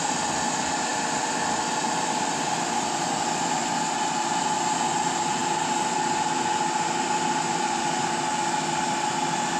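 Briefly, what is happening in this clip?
Diesel engine of a SANY 55X-6 concrete boom pump truck running steadily with a constant whine, driving the hydraulics while the outriggers are set out.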